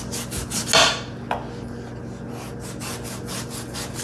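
Kitchen knife shaving the rind off a Castilla pumpkin wedge in quick, repeated rasping strokes, with a sharp click about half a second in.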